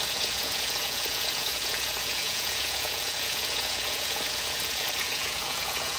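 Thin slices of beef frying in hot oil in a skillet: a steady sizzle with a few small crackles.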